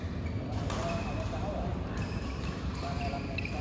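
Badminton rally on an indoor court: sharp racket strikes on the shuttlecock, a second or so apart, with short squeaks of shoes on the court floor, over a steady low hum and voices in the hall.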